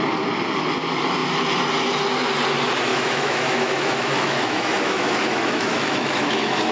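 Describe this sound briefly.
A pack of IMCA Sportmod dirt-track race cars running at full throttle under the green flag, their V8 engines blending into one loud, steady drone.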